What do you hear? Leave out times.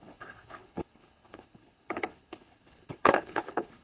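Irregular clicks, knocks and rattles of hard plastic being handled: a hand working a capped wiring connector out from behind the scooter's plastic body panels.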